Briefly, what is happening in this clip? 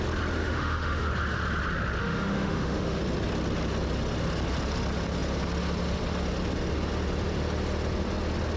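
Go-kart engine running at speed on a track, heard onboard with wind rushing over the microphone; a steady low drone whose pitch shifts only slightly through the laps. A higher hissing sound comes and goes a few times.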